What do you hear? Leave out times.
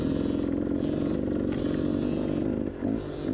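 KTM 300 XC two-stroke single-cylinder dirt bike engine running at low trail speed, its revs rising and falling over and over with the throttle.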